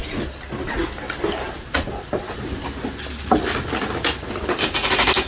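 Soft, irregular clicks, taps and rustling from small fly-tying tools being handled as a wire whip finisher is fetched and brought to the thread.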